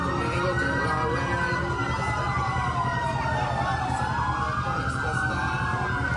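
Wailing sirens of a slow procession of emergency vehicles: one siren rises and falls about once every four seconds while a second holds a higher, slowly wavering tone. Engine rumble runs underneath.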